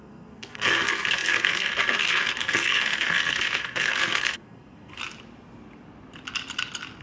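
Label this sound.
coffee machine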